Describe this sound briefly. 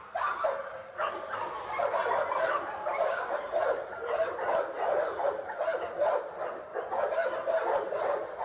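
Several kennelled pitbull-type dogs barking and yipping over one another in a continuous din.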